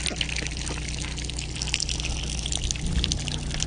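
Water trickling and splashing as ducks dabble their bills in shallow muddy puddles, with many small quick splashes over a steady low hum.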